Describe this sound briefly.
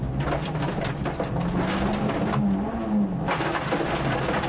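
Peugeot 205 rally car's 1.9-litre engine running hard at speed, heard from inside the cabin, under a dense clatter of knocks and rattles from the road surface and car body.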